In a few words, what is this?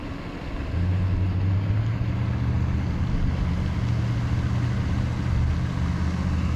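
wind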